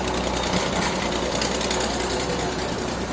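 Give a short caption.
An engine running steadily at idle close by, a low even rumble.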